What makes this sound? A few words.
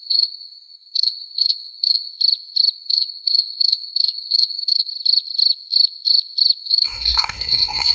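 cricket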